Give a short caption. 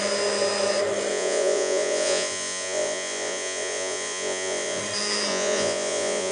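Immersion blender (stick blender) running steadily in a tall beaker with a constant motor hum. It is blending egg and asparagus water while hot melted butter is poured in, emulsifying a quick hollandaise.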